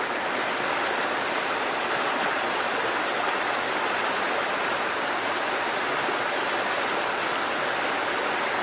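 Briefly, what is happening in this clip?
Shallow rocky stream running over boulders and small cascades, a steady, even rush of water.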